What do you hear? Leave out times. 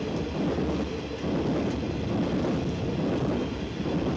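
Loaded bogie coal wagons of a long freight train rolling past close by: a loud, steady rumble of steel wheels on rail, with an even, repeating clickety-clack as the wheelsets pass over the rail joints.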